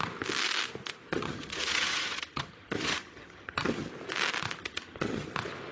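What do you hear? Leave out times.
Piromax Prime consumer firework battery (cake) firing.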